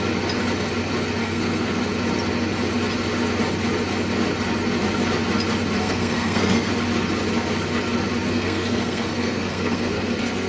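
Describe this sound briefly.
Drill press running steadily, its motor and spindle turning a chuck on a Morse taper 2 arbor held in with retaining compound, while the cutter works along the edge of an aluminium plate. The spindle is being run to test whether the glued-in taper holds, and it does not come loose.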